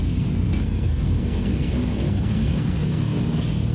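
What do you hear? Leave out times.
459 cc petrol engine of an APW 4400 high-pressure washer running steadily and loud.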